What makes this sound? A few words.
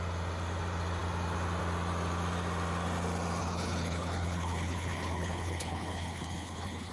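tractor engine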